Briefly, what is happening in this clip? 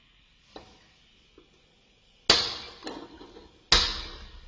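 Kitchen utensils clanking.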